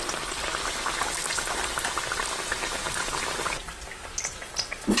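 Breaded seitan steaks frying in hot oil in a cast iron pan: a dense bubbling crackle. About four seconds in it drops much quieter, leaving a few light clicks near the end.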